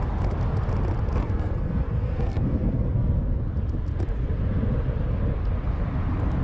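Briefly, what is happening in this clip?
Wind rumbling on a GoPro's microphone while cycling, over road traffic noise, with scattered short knocks and rattles.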